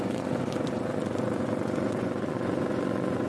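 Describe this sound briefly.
Harley-Davidson touring motorcycle's V-twin engine running at a steady cruise on the highway. The engine note holds steady.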